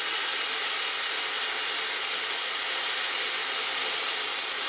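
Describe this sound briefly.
Steam hissing steadily from Isle of Man Railway steam locomotive No. 4 Loch.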